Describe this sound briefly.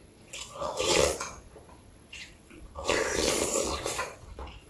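A person eating at the table: mouth sounds of chewing and slurping.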